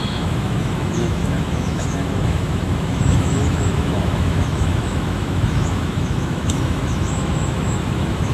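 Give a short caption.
Open-air background sound: a steady low rumble with faint, scattered high chirps throughout.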